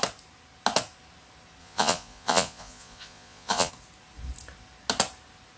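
Laptop pointing-device button clicks: about seven short, sharp clicks at uneven spacing, with a duller low thump about four and a half seconds in.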